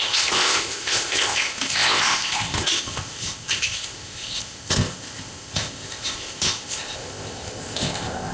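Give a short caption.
Rubber boots treading on and grinding chopped vegetables, making wet squelching and crunching.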